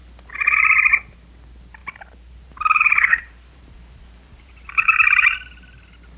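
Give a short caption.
Squirrel calls.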